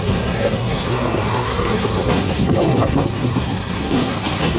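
Passenger train rolling out along the track, the steady running noise of the carriages heard from an open doorway, with a steady tone that stops about two seconds in.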